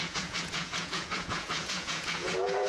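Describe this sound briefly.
Victorian Railways R-class 4-6-4 and K-class 2-8-0 steam locomotives working a train past at speed, a loud steady mix of exhaust and wheels on the rails.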